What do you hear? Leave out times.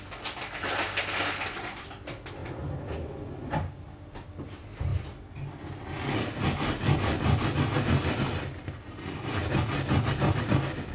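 Stainless steel scouring pad scrubbed back and forth over a hob, grinding at melted plastic stuck to the surface. It comes in four long bouts of scrubbing.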